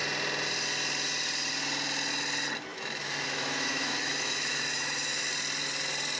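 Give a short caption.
A turning tool cutting the outside of a she-oak bowl blank spinning on a Nova DVR XP wood lathe: a steady hiss of shavings over the lathe's steady whine.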